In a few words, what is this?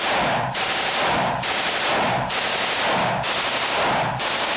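machine gun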